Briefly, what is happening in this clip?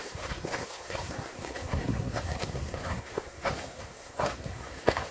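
Footsteps of several men moving over rough ground.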